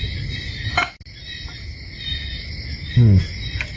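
Night chorus of crickets and other insects, a steady high-pitched shrilling, with one brief click about a second in and a man's short 'uhm' near the end.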